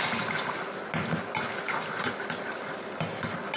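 Wooden spatula stirring massaman curry sauce in a stainless steel pan, with scattered light knocks and scrapes against the pan over a faint sizzle.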